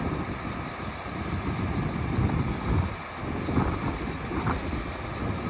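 Diesel engine of a John Deere 250D II articulated dump truck running with an uneven low rumble while the hydraulic dump body is lowered.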